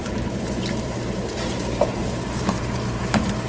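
Pot of soup broth coming to a boil, bubbling with scattered small pops and clicks over a steady low hum.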